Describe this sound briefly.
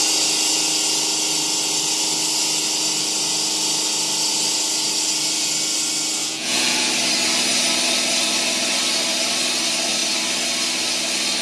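A large water-cooled circular saw blade on a block cutter grinding steadily through a stone block, with a steady machine hum under the noise of the cut and the spray. The sound shifts abruptly a few times.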